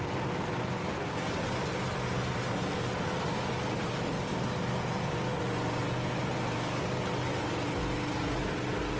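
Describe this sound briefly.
VICSEC VC13 mini excavator's engine running steadily while the boom and bucket are worked from the joystick controls.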